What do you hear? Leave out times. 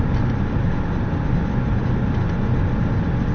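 Steady room tone from an open microphone: a low hum and hiss.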